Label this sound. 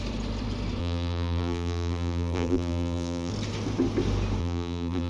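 diesel engine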